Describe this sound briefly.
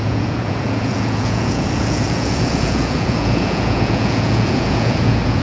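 Steady rush of road traffic, a constant noise with a low engine hum underneath.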